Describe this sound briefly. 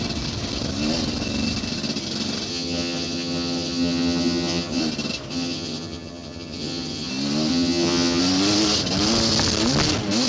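GPXMoto TSE250R dirt bike's 250cc single-cylinder four-stroke engine under way.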